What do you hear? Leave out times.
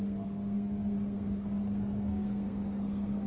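Dnipro-T203 trolleybus in motion, heard from inside the passenger cabin: a steady low hum that holds one pitch, over even road and tyre noise.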